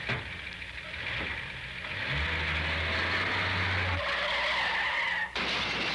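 Car tyres squealing in a long skid, with a low engine hum under part of it. The squeal cuts off abruptly near the end.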